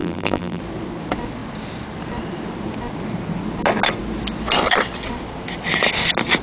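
Sharp clicks and light knocks from handling a gramophone sound box. They begin about three and a half seconds in, come in quick pairs, with a short flurry about five and a half seconds in.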